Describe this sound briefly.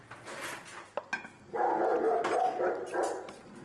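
A dog vocalising.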